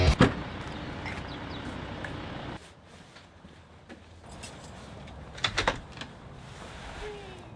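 A car door shutting, then quieter outdoor ambience with keys jangling and clicking at a house door.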